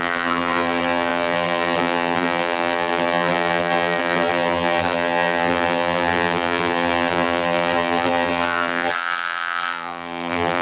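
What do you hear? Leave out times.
Doosan MX2500 LST multi-axis CNC lathe running through its cycle: a steady mechanical drone with high steady whines from its motors and axes.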